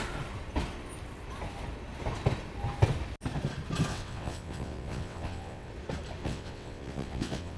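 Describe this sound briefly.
Jan Shatabdi Express passenger coach rolling out of a station, heard at its open door: a steady rumble of wheels on the track with irregular clicks and clatter over the rail joints and points.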